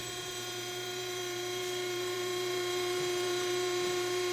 Soundscapes > Other
cardboard baler at work running on a small load, I wish I had of recorded it when I was full of stuff, but maybe next time